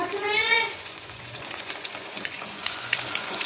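Hot oil sizzling and crackling around batter-dipped paneer pieces frying in a pan, with the crackling pops growing busier in the last second or so.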